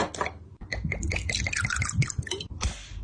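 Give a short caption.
Close-up eating sounds: a man biting into and chewing a crispy rice pancake and cheese-topped lobster. Crunching, wet chewing and mouth clicks come in irregular bursts.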